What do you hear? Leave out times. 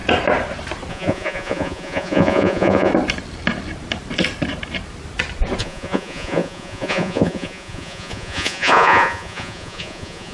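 Hand work on a metal horn tweeter on a wooden workbench: scattered clicks, taps and small knocks as a screwdriver backs out its screws and the parts and screws are set down on the wood.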